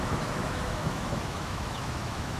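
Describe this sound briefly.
Steady outdoor background noise, a low rushing hiss like wind and distant rustle, with a few faint short chirps high above it.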